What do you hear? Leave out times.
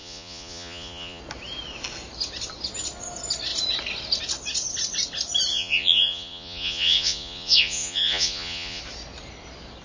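Songbird singing a varied run of short chirps and warbled phrases.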